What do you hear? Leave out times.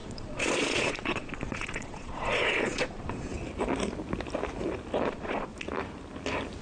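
Close-miked eating of noodle soup with chicken and snow fungus. Chewing runs throughout as many small clicks, broken by a few longer, louder bursts where noodles are slurped from spoon and chopsticks.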